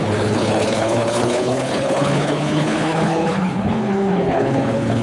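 Twin-turbo V6 engine of a Noble M12 race car at full throttle, climbing in pitch through the revs. It drops near the middle at an upshift and then climbs again.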